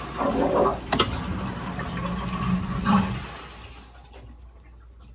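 Water flowing through the supply pipe into an electric water heater tank as the shut-off valve is reopened and the tank repressurizes, a hiss that fades away over about four seconds. A single sharp click about half a second in.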